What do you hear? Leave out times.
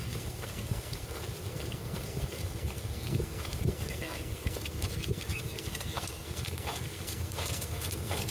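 Hoofbeats of a horse trotting on sand arena footing, a run of soft footfalls.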